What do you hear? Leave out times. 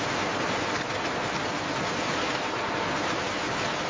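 Steady rushing hiss of factory machinery on an automated bag-filling and palletizing line, with a faint high steady tone underneath.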